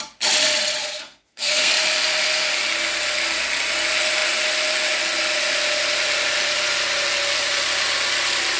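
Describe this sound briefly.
Electric drill spinning a wooden strip through a hole in a box-end wrench held in a vise, shaving it round into a dowel: motor whine over the rasp of wood being cut.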